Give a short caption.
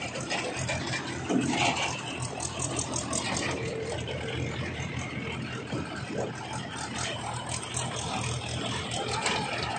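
Diesel farm tractors drive past towing steel trailers, engines running under a steady rattle from the trailers.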